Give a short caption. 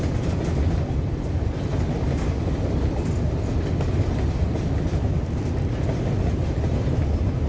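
Freight train of coal hopper wagons rolling along the track behind a steam locomotive: a steady rumble with wheels clattering over the rail joints.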